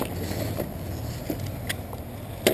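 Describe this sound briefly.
Tools and a bag being handled on a wooden bench: scattered clicks, knocks and rustles of metal and plastic, the loudest a pair of sharp knocks late on, over a steady low rumble.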